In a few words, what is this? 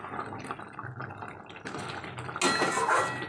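simmering curry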